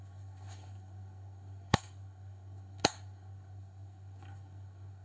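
Rocker power switch of an APC surge protector clicking: two loud, sharp clicks about a second apart, with fainter clicks before and after, over a steady low hum.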